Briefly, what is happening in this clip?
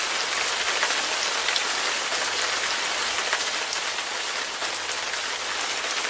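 Heavy rain pouring steadily onto a garden and paving, a dense even hiss dotted with scattered sharp ticks of single drops landing close by.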